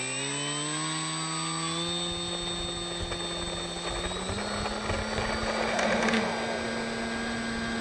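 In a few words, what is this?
model plane motor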